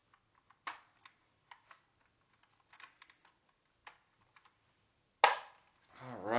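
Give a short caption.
Light clicks and taps of hard plastic toy parts being handled and fitted, here the gun turret assembly of a 1984 Hasbro G.I. Joe Cobra Rattler.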